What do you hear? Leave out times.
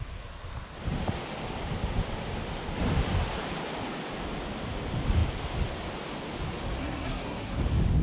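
Wind buffeting the microphone in gusty low rumbles over a steady hiss.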